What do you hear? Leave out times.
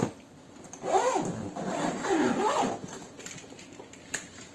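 Handling a leather laptop bag's shoulder strap and metal clip: a click.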